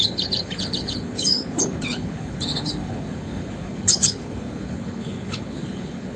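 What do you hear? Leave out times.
Red siskin (Spinus cucullatus) singing: short twittering phrases, chirps and fast trills.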